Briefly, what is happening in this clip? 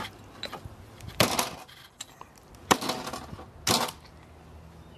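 A knife cutting and breaking through the head and gill bones of a large fish: a series of sharp cracks and crunches, about six in all, with short gaps of quiet between them.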